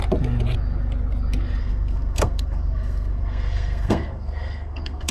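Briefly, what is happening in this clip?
Starter motor slowly cranking the Talbot Express van's engine on a jump booster too weak for it, without the engine catching.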